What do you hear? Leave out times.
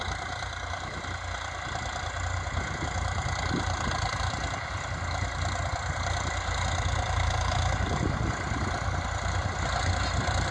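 VST Shakti Viraaj XT 9045 DI tractor's 45 hp diesel engine running steadily under load as it pulls a tine cultivator through the soil.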